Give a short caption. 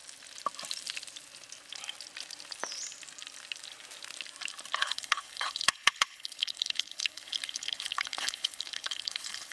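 Cooking oil sizzling and crackling in a small square frying pan over a wood fire.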